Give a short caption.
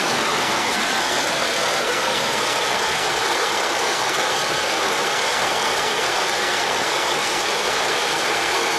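Yanmar tractor's diesel engine running steadily under load with a Takakita RB-950W roll baler working behind it, picking up and baling rice straw.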